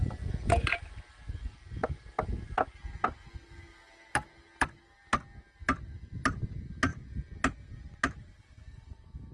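A hammer striking about a dozen sharp, ringing blows, roughly one every half second with a short pause partway, while a wooden plank is being fixed level against a block wall. It is preceded by a short scuffle of handling.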